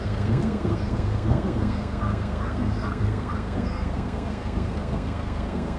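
A steady low engine drone, with birds chirping repeatedly over it: short high chirps about every half second, and a few curling calls in the middle.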